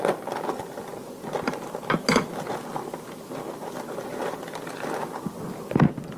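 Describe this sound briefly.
Plastic bag of mini marshmallows crinkling as it is handled and pulled at.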